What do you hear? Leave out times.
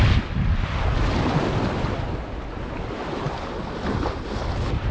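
Wind buffeting the microphone over the rush of water along a sailing yacht's hull as it moves at speed through waves. The low rumble swells and eases in surges as gusts and waves pass.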